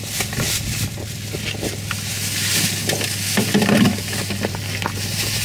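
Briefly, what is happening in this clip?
Water being poured out of a plastic bag of fish into a plastic bucket, with the bag crinkling and water pattering and splashing.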